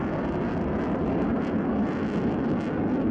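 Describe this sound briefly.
Mitsubishi F-2 fighter's single F110 turbofan engine running loud and steady through a display manoeuvre.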